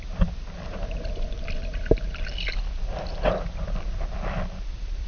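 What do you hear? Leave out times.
Underwater sound around resting manatees.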